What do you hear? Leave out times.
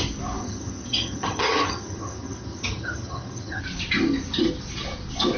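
A metal spoon clinking against a stainless steel plate in a few sharp, short strikes.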